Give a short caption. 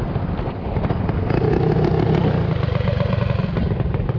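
Mini bike's small engine running hard while being ridden, its pitch rising and falling several times as the throttle is worked.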